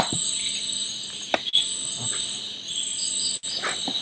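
Crickets chirping faintly in the background as a steady high trill, with a few faint clicks scattered through it.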